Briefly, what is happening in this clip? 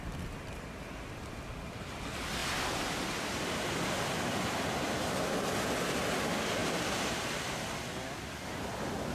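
Surf washing against a rocky seawall, with wind on the microphone, rising in two long swells.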